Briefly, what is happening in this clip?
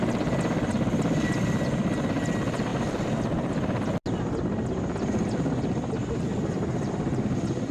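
Mil Mi-8-family military helicopter landing.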